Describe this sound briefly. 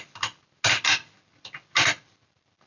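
Sharp clicks and knocks of hard plastic and a small steel screwdriver as a Dyson cyclone unit is handled and the flathead tip is worked into its tiny Torx screw heads.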